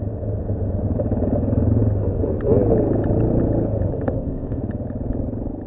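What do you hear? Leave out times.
Off-road vehicle engine running under way.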